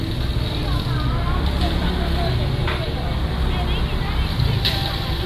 Aiwu Rd., Hemei Township - Walking through the traditional market
Walking through the traditional market, Traffic sound, Vendors